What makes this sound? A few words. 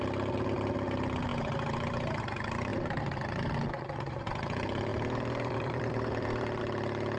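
lawnmower engine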